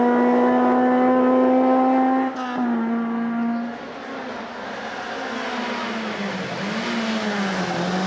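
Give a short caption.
Škoda Felicia hill-climb race car engine at full throttle.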